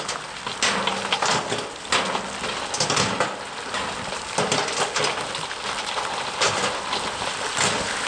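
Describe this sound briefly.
Earth and stones sliding and tumbling out of the raised steel tipper body of a Mercedes-Benz Actros dump truck: a steady rushing with many small knocks of rocks, over the truck's diesel engine running.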